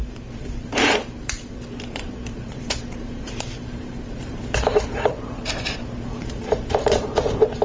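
LEGO Technic plastic parts clicking and clattering as they are handled and pressed together onto an axle, a string of sharp, separate clicks with a louder one about a second in.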